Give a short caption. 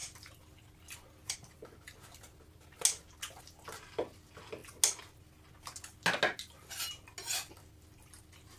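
Metal serving utensils clinking and scraping against plates as slices of pizza are served, with scattered, irregular clinks and taps.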